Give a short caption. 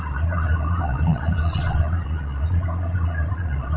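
Car cabin noise while driving at highway speed: steady low engine and tyre rumble.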